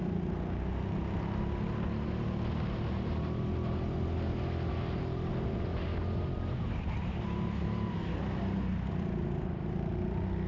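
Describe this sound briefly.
Go-kart engine heard from onboard, running hard at racing speed, its pitch rising and falling over and over as the kart accelerates out of corners and lifts off into them.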